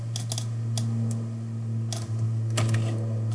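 Computer keyboard keys and mouse buttons clicking in an irregular scatter, over a steady low hum.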